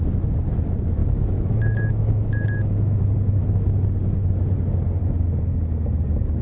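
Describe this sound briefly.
Honda CB1300 Super Bol d'Or's inline-four engine running under way with steady wind rush.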